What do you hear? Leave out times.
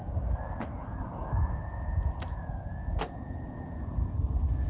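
A faint, distant siren wailing in a slow, repeating rise and fall, over a low rumble, with a few sharp clicks.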